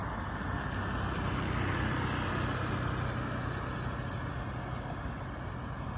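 A motor vehicle's engine hum with a steady low drone that grows louder about a second in and then slowly fades.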